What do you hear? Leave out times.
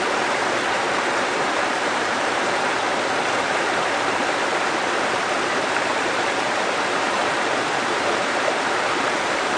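Shallow rocky mountain stream rushing and splashing over small cascades between boulders: a steady, even sound of running water.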